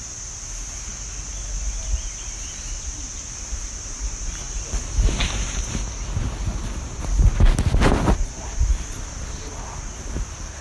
Soundscapes > Nature
Forest Ambience, Chiang Mai, Thailand (March 7, 2019)
This is a field recording of a forest in Chiang Mai, Thailand, captured on March 7, 2019. You can hear the natural soundscape, including birds, insects, and distant rustling leaves.
ambience, birds, Chiang, field, forest, insects, jungle, Mai, nature, recording, Thailand, tropical